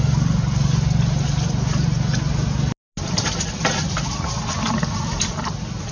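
A steady low hum, then after a brief cut, scattered light clicks and crackles from a plastic water bottle being handled by macaques on a split-bamboo floor, with one sharp click near the end.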